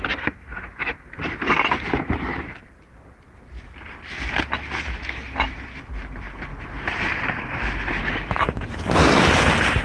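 Plastic trash bags rustling and crinkling as hands dig through and pull at them, with scattered small knocks and scrapes. The loudest, closest rustle comes near the end.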